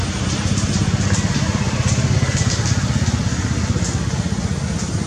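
An engine running steadily at low revs, a low rumble with a fast, even pulse.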